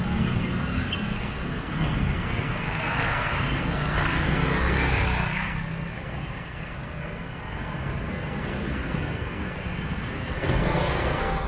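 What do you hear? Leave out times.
Road traffic on a city street: a steady rumble of engines and tyres, with several vehicles passing close by, each swelling up and fading away.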